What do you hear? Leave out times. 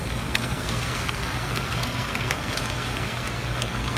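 HO scale model freight train rolling along the track.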